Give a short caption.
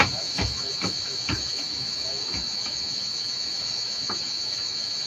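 Crickets chirring steadily, with scattered short clicks and taps from rice being mixed by hand in a steel bowl and eaten.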